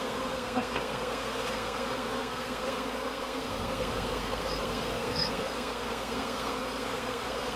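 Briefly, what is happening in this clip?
A dense, steady hum of many honey bees buzzing in flight around their opened colony, a colony stirred up by having its comb handled and bees shaken out.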